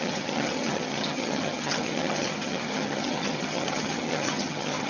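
Close-up chewing and mouth sounds of a person eating chicken noodles: wet smacking and small irregular clicks over a steady background hiss.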